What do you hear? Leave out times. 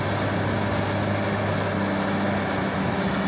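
Tata Hitachi EX600 hydraulic excavator's diesel engine running steadily under load as it works its boom and bucket, a constant droning hum with a low steady note.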